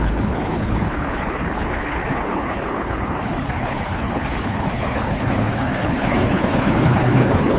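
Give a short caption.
City road traffic noise.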